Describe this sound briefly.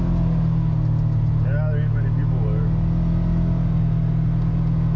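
Polaris General XP 1000 side-by-side's twin-cylinder engine running steadily while driving, heard from inside the cab.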